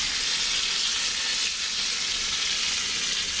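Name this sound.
frying fish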